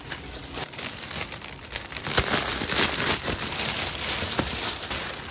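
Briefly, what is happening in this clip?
Bubble wrap and plastic packaging crinkling and tearing as a parcel is unwrapped by hand, with many sharp crackles and clicks.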